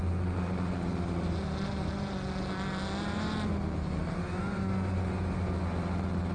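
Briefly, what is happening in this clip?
XK X380 quadcopter's motors and propellers buzzing steadily in flight, heard close up from its onboard camera, the pitch wavering up and down as the throttle changes.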